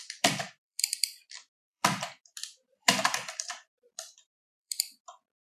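Computer keyboard keystrokes: a dozen or so separate key presses and clicks, irregularly spaced, some with a dull thud, stopping about a second before the end.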